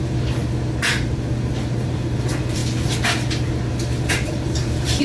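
Steady low hum in the room, with a few light clicks and knocks from household objects being handled. The sharpest knock comes about a second in.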